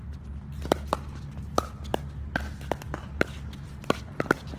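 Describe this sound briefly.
Pickleball paddles hitting the hollow plastic ball in a fast doubles rally, with the ball bouncing on the hard court.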